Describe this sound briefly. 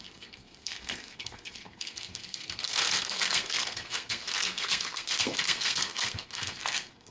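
Hands pressing and stretching soft, oily dough thin across a baking tray.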